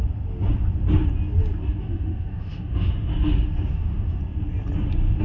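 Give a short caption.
Moving passenger train, the 15383 Sikkim Mahananda Express, heard from its coach: a steady low rumble of wheels on rail as it crosses a steel truss bridge, with a few knocks along the way.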